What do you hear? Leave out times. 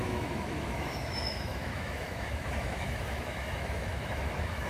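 Freight train passing close at speed.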